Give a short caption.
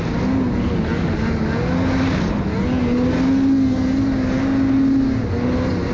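2020 Lynx Boondocker snowmobile's two-stroke engine under heavy throttle in deep powder.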